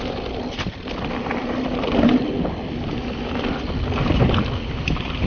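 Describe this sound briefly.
Mountain bike riding down a dirt singletrack: a steady rush of wind on the microphone, with tyres rolling over dirt and rocks and the bike rattling and knocking over the bumps.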